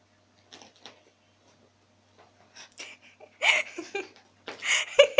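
A person laughing in short, breathy bursts, loudest about three and a half and four and a half seconds in.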